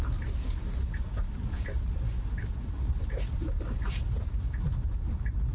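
Steady low tyre and road rumble inside an electric Tesla's cabin while driving on a snowy, slushy road, with faint scattered ticks.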